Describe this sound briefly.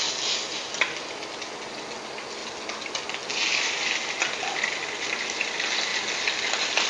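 Marinated beef slices sizzling in hot vegetable oil in a stainless steel frying pan as they are added and stir-fried, with scattered clicks of utensils against the pan and bowl.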